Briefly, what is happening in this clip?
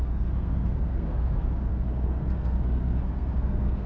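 Scania R450 truck's 13-litre straight-six diesel running steadily at motorway cruising speed, a low even hum heard inside the cab over a steady rush of road and wind noise.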